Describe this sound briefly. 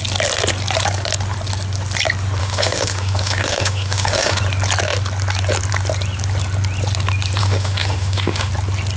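Boxer-mix dogs chewing raw salmon heads: irregular wet crunches and sharp cracks as bone and cartilage break between their teeth, over a steady low hum.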